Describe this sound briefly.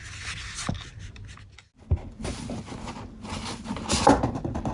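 A rigid black watch box is handled by gloved hands.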